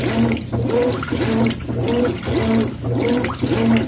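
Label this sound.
washing machine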